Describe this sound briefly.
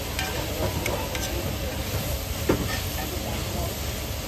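Meat and sliced onions sizzling on a large flat pan, stirred and turned with metal tongs and a wooden spatula. A few sharp clicks of the utensils against the pan sound over the steady sizzle.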